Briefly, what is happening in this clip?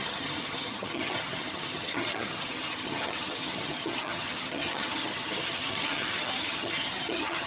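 A metal spatula stirring and scraping thick semolina halwa in ghee in a metal kadai, with a steady faint sizzle and irregular clicks and scrapes of the spatula against the pan.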